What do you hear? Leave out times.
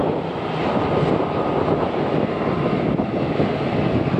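Jet aircraft engines running: a steady, loud rush of engine noise with faint whining tones that slowly shift in pitch.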